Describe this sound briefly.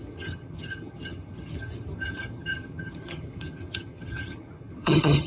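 Tongs scraping and clicking against a nonstick skillet as sautéed peppers and onions are worked out of it, with a faint ringing from the metal.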